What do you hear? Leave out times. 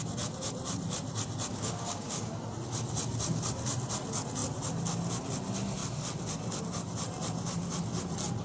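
Raw cauliflower being grated on a stainless steel box grater.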